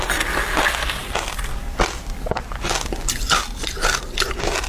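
Hard ice being bitten and crunched in the mouth close to a clip-on microphone: a quick irregular series of sharp crunches, a few each second. A metal spoon scraping and scooping frozen ice in a plastic box.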